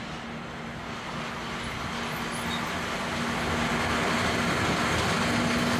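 SBB Cargo electric locomotive hauling a container freight train as it approaches and passes close by. The rumble of wheels on rail grows steadily louder and is loudest near the end, with a steady hum over it.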